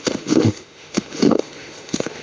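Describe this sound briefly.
Hand-digging in loose, weathered soil and gravel: irregular scrapes of dirt being raked aside, with a few sharp clicks of small stones knocking together.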